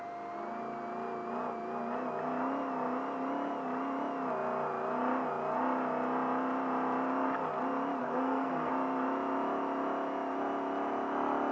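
Trophy Truck's engine pulling as the truck accelerates, heard from inside the cab, its pitch wavering and climbing gradually. A steady thin whine runs underneath.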